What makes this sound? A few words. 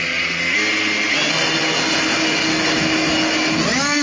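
jet drive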